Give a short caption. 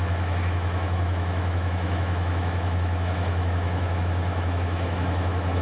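Three EMD SD40 diesel-electric locomotives, each with a 16-cylinder two-stroke engine, working as they pull a loaded ore train away. Their engines make a steady low drone.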